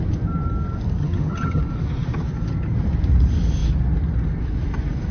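A pickup truck's engine and tyres make a low rumble inside the cab as it drives slowly on a snowy road. A vehicle's backup alarm beeps about once a second through the cab and stops about two and a half seconds in.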